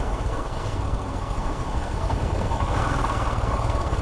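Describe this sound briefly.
Royal Enfield Himalayan's single-cylinder engine running steadily while the motorcycle is ridden, heard from the rider's position.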